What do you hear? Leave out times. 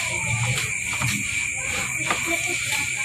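Light handling clicks from hands working at a coil-winding jig and transformer bobbin.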